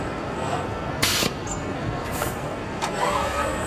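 Car assembly line machinery in a steady hum of noise. About three seconds in, industrial robot motors whine, rising and then falling in pitch. Two short hisses come in the middle, about a second apart.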